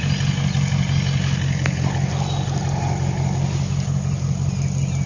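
A vehicle engine running steadily at low speed, giving an even low drone, with a few faint clicks over it.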